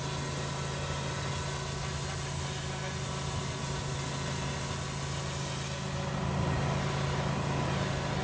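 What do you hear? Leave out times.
Pressure washer running steadily: a constant drone from the machine, with the hiss of a twin-headed turbo lance jetting water onto block paving to strip moss and dirt.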